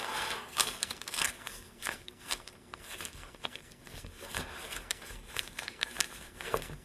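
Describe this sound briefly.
Parchment paper crinkling and disposable gloves rubbing as hands press crumbly butter crust dough into a lined square baking pan: irregular crackles and rustles.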